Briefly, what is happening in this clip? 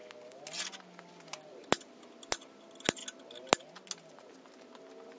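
Steel tape measure being handled over a steel plate on a metal workbench: scattered clicks, rattles and light scrapes of the tape blade and case against the metal.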